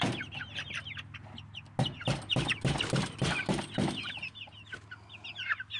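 Chickens clucking and peeping in short, quick calls, with bursts of sharp clattering near the start and again from about two to four seconds in.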